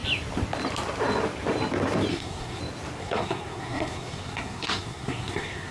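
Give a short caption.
Paper and packaging being handled: rustling with scattered sharp taps and clicks.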